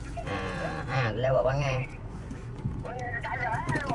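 A person's voice in a long, wavering, drawn-out cry from about half a second in to about two seconds, then wavering voice again near the end, over the steady low rumble of a moving car's cabin.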